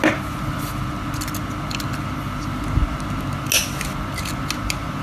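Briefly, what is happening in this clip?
Pliers working stainless steel wire: a few sharp metallic clicks at irregular spacing as the jaws grip and bend the wire.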